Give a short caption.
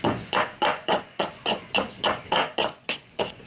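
Pestle pounding garlic, chili and sugar into a paste in a wooden mortar.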